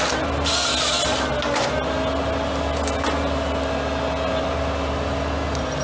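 Vimek 404 SE forestry harvester working a thin stem: a short loud rushing burst from the harvester head about a second in and a few sharp knocks, then the engine and hydraulics running steadily with a faint steady whine as the boom lifts the head.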